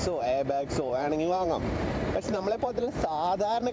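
Mostly a man talking while riding, over the steady running of the TVS Apache RR 310's engine and road and wind noise.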